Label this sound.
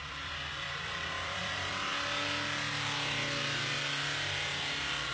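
diesel engine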